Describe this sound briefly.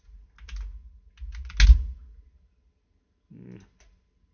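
Typing on a computer keyboard in short bursts of clicks.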